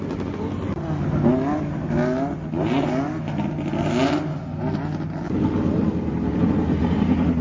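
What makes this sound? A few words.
race car engine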